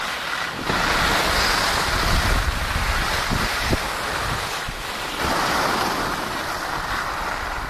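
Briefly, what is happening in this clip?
Wind rushing over the microphone and skis scraping and hissing on packed snow during a downhill ski run, swelling and easing with the turns.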